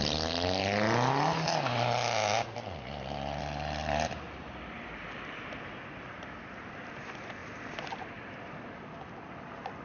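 Modified Audi A4 1.8T turbo four-cylinder, straight-piped with headers and gutted cats, accelerating hard past, its exhaust note rising in pitch for about two seconds. The sound drops sharply in level near two and a half seconds in, cuts off about four seconds in, and a quieter steady traffic hum remains.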